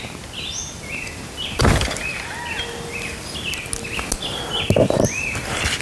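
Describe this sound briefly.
Knife blade of a Leatherman Free P4 multitool whittling a green wooden stick: irregular scraping cuts and sharp clicks, a few strokes much louder than the rest. Small birds chirp in the background.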